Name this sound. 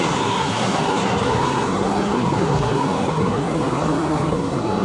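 jet engine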